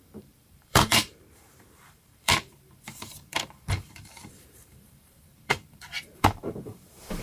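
Plastic DVD case clicking and snapping as it is handled and opened. There is a sharp double click about a second in, another about a second and a half later, then lighter clicks and rattles.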